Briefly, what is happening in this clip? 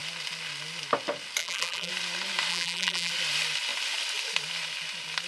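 Onions and chopped banana stem frying in oil in a steel wok, sizzling steadily, with the metal ladle clicking and scraping against the pan now and then as they are stirred.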